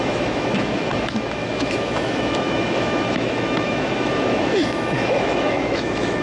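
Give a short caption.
Steady outdoor background noise with scattered sharp clicks and faint, indistinct voices.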